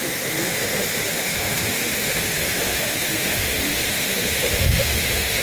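Steady rush of flowing water, with a single low thump about five seconds in.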